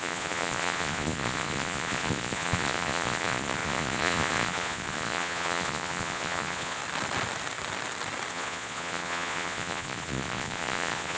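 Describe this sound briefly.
Heavy rain falling steadily, a dense even hiss.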